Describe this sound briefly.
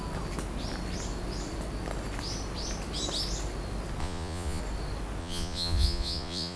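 Small birds calling from the trees.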